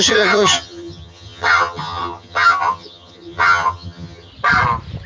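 Domestic geese honking: one longer, louder call just after the start, then short honks about once a second.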